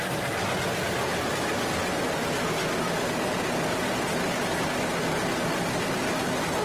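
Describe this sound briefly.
Alco WDM3A diesel locomotive running at about 100 km/h, heard from inside its cab: a steady, loud mix of engine and wheel-on-rail noise.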